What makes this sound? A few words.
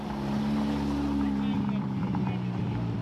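car engine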